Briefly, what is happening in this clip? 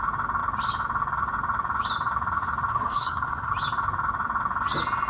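Steady outdoor chorus of frogs in a constant trilling band.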